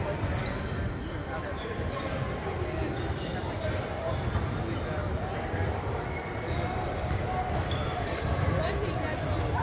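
Basketball bouncing on a hardwood gym floor, with short high squeaks and indistinct voices in the gym.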